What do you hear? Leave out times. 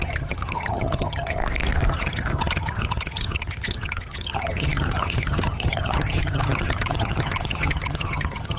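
ASMR mouth sounds: rapid wet clicks, smacks and slurps of lips and tongue.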